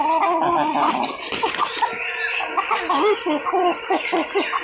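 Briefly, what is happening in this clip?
Domestic chickens, roosters and hens, clucking and calling, with a high, short, falling chirp repeated over and over.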